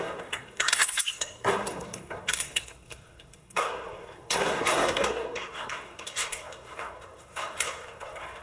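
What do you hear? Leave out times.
Bolts and washers being handled and fitted to a cargo rack's frame by hand: scattered metal clinks and knocks, with stretches of busier rattling.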